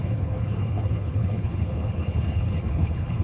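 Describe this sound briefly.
CSX freight train rolling past, a steady low rumble of the cars and diesel locomotives with faint high squealing tones.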